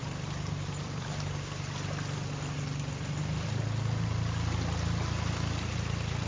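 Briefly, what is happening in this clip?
A 25 hp outboard motor pushes a jon boat along at a steady run.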